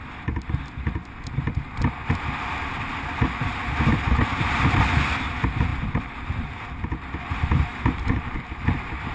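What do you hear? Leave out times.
Mountain bike riding along a rough gravel and dirt track: tyres rolling over the stones with a constant run of irregular knocks and rattles from the bumps, under a steady rush of wind and rolling noise.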